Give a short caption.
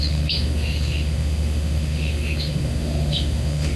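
Young chickens peeping softly as they are stroked, in short high chirps.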